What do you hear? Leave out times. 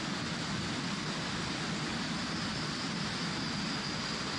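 Steady tropical forest ambience: a high, continuous insect drone holding one pitch over a low, even rumble.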